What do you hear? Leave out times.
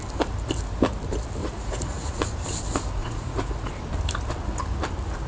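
Close-up chewing of a mouthful of mala xiang guo, a spicy stir-fry of vegetables and pork: soft, wet mouth clicks and small crunches.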